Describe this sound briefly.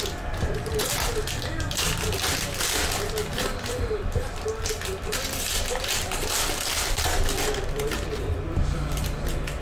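Foil trading-card pack wrappers being torn open and crinkled by hand, in short bursts of rustle over and over.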